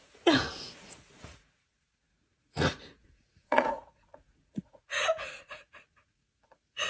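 A person's short, breathy exhalations, about five of them spaced a second or so apart.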